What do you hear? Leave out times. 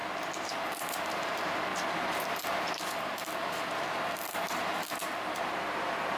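Kitchen scissors snipping through the shells of raw mantis shrimp.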